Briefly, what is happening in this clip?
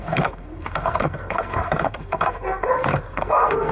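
Plastic dashboard trim and wiring of a VW Bora being worked loose by hand: irregular sharp clicks and knocks, with scratchy rubbing between them.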